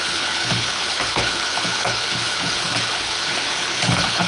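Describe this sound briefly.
Irregular plastic clicks and taps from a Yuxin 11x11 cube as its pieces are pried and pulled out by hand while it is taken apart.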